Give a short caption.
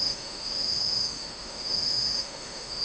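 Insect chorus.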